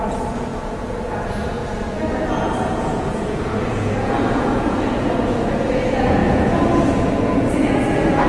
Lithuania, Vilnius, workers in cathedral
cathedral ambience and workers noises
Vilnius district municipality, Lithuania